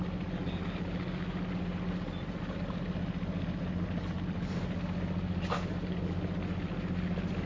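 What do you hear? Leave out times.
A boat's engine running steadily, a low even hum under a rushing noise of wind and water.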